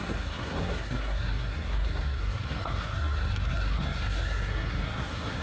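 Wind buffeting the microphone: a steady low rumble, with a few faint ticks over it.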